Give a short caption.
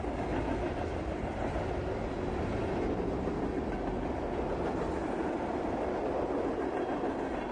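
Diesel freight locomotive's air horn sounding the grade-crossing signal: two long blasts, a short one, and a final long blast that drops in pitch as the locomotive passes. The horn gives way to the steady rumble and clickety-clack of freight cars rolling by.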